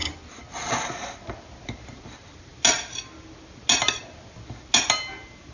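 Table knife chopping a peeled hard-boiled egg on a ceramic plate, the blade striking the plate with four sharp clinks about a second apart in the second half.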